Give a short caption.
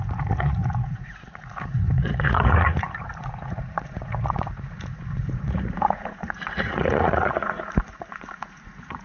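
Underwater sound picked up through a camera's waterproof housing: water gurgling and sloshing, with many scattered clicks and knocks.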